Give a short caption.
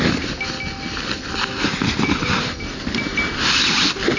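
Nylon stuff sacks and backpack fabric rustling and scraping as gear is pulled out of a pack, in irregular bursts. A thin high tone keeps breaking in and out in short pulses behind it.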